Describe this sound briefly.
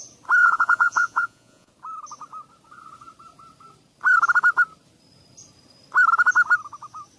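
Zebra doves (perkutut) cooing.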